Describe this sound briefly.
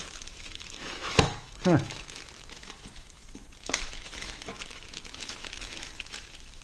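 Plastic packaging crinkling and rustling as hands work small items out of a cardboard box.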